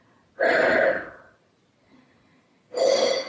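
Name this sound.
breathing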